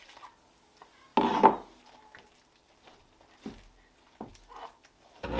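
Dumpling dough being mixed by hand in a stoneware bowl, with a few short louder sounds, the loudest about one and a half seconds in and another near the end.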